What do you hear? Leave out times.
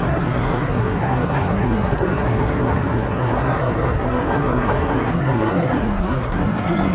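Jet airliner engines running: a loud, steady noise with a low hum underneath that holds level throughout.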